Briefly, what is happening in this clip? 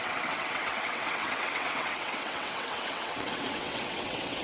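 Water gushing steadily from a wooden chute into a round stone carpet-washing pool.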